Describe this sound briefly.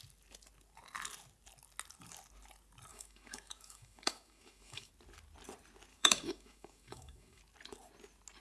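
Close-miked chewing of crispy fried food, with irregular sharp crunches.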